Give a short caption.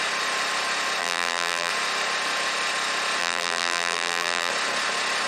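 Honda EU2200i inverter generator's single-cylinder four-stroke engine running steadily on propane, cold, just after its first start on a propane conversion kit.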